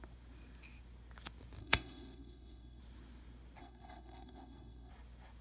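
A few faint ticks, then a single sharp click about two seconds in, followed by a fine paintbrush scrubbing on textured canvas in quick, repeated strokes.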